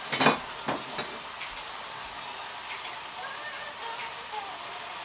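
Cod in sauce sizzling in a skillet, a steady crackling hiss, with two sharp knocks about half a second and a second in.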